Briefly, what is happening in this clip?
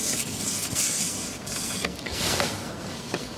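Rustling and rubbing handling noise with a few light clicks as a fish is played and brought in on a fishing pole.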